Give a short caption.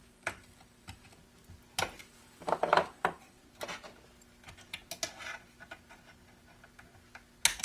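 Scattered small metal clicks and taps from hand tools and component wire leads being handled in a tube amplifier chassis.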